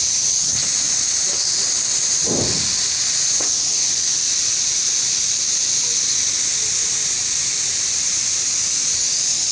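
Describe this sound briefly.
Lawn sprinkler spray heads hissing steadily as they spray water over the grass.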